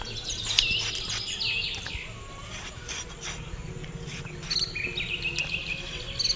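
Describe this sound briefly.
Small birds chirping and calling in quick repeated notes and trills, with insects and a faint steady high tone in the background and a few short clicks.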